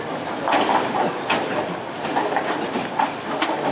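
Bowling alley lane noise: bowling balls rolling down the lanes, with scattered sharp crashes and clatter of pins being struck on the surrounding lanes.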